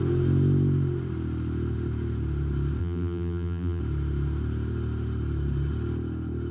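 Yamaha Sidewinder snowmobile's turbocharged three-cylinder engine idling steadily at about 1,500 rpm just after starting, settling a little about half a second in. Near the end it suddenly revs up louder with a crackle as the anti-lag is switched on.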